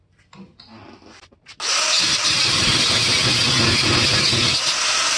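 A handheld power grinder with an abrasive cut-off wheel starts about one and a half seconds in and then cuts steadily into steel, a loud, even, hissing grind. It is cutting off a carriage bolt whose head spins, so the nut can't be undone.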